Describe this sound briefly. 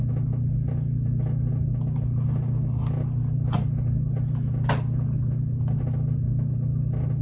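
Steady low hum with a few light, sharp clicks of hand tools being handled as excess leather is trimmed with a razor knife.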